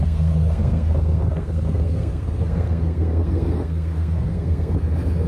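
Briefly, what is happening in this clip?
Boat's engine running steadily while under way, a constant low hum, with wind noise on the microphone.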